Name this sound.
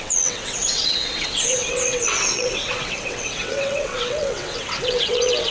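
penduline tit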